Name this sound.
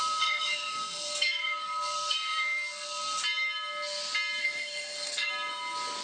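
steam locomotive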